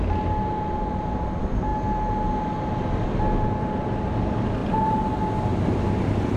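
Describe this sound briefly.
A narrow-gauge electric train passing close, its noise swelling to a peak and fading away.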